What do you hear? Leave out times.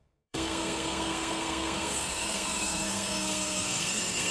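Makita MLT100 table saw ripping a large sheet of plywood, a steady motor whine under the noise of the blade in the wood.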